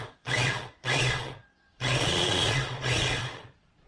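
Electric food processor pulsing as it grinds raw chicken meat and onion: three short bursts of the motor, each about half a second, then one longer run of about a second and a half before it stops.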